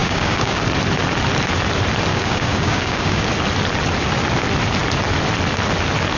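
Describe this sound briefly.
Light rain falling steadily, a constant hiss of rain flecked with many small drop ticks.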